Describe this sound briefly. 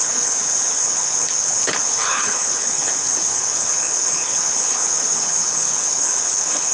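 A chorus of singing insects makes a steady high-pitched drone throughout, with a scatter of short knocks and clicks from wooden hive parts, bricks and a metal hive tool being handled.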